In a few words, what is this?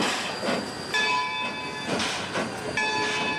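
train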